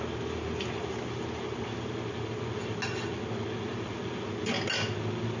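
Kitchen cookware and utensils clinking: a faint knock about half a second in, another a couple of seconds later, and two sharp clanks close together near the end, over a steady low hum.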